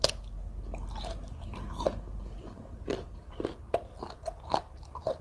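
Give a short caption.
Close-miked bites into a raw prickly pear cactus pad, giving crisp, juicy crunches.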